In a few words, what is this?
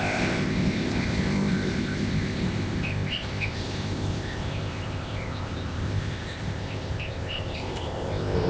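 boat engine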